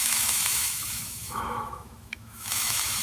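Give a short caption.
Atomizer's Kanthal coil sizzling as the Snow Wolf 200 W box mod fires it at 150 watts, in two stretches with a short pause between.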